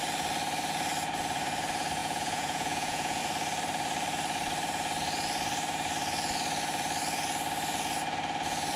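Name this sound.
paint sprayer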